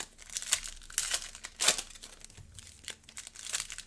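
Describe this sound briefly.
Cellophane wrapping of Prizm basketball cello packs crinkling and tearing as the packs are ripped open, in short irregular bursts of crackle.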